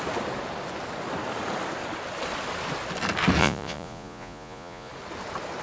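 Ocean waves washing steadily around a wooden sailing ship, with one short louder sound a little past halfway.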